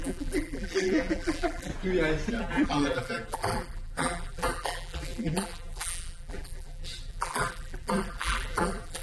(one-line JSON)
{"title": "ping pong spelen", "date": "2011-09-09 16:15:00", "description": "ping pong spel\nplaying ping pong in the youth centre", "latitude": "52.15", "longitude": "4.45", "timezone": "Europe/Amsterdam"}